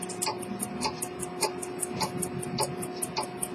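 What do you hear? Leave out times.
Swiss quarter-repeater pocket watch's lever escapement ticking, fast and even and faint.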